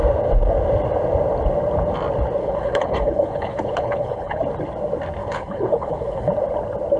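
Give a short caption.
Underwater noise picked up by a camera at the bottom of a swimming pool: a steady muffled hum with gurgling, low thuds and scattered sharp clicks.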